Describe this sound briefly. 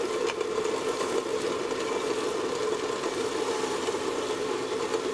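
Stone melanger running steadily: its motor hums while the stone rollers roll and rattle round the drum, grinding cocoa nibs into liquid chocolate.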